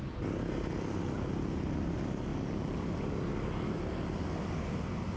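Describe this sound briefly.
Wind buffeting a GoPro's microphone during a bike ride.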